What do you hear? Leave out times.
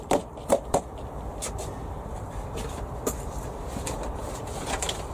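Hands spreading and working potting compost in a large plastic planter: soft scraping and rustling.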